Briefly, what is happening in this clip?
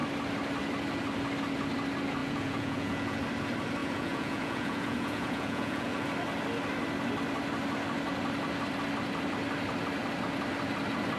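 Automatic candle-making machine running: motors and feed rollers drawing a wax-coated wick through, with a steady hum and a fast, even ticking.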